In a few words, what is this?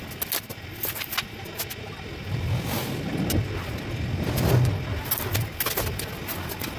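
car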